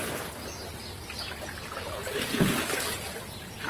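Wooden canoe paddle pulled through the water of a paddling tank, splashing and churning the water, with two stronger pulls about two and a half seconds apart.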